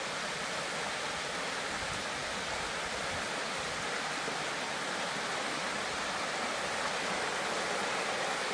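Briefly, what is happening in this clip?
A rocky mountain creek rushing steadily over stones.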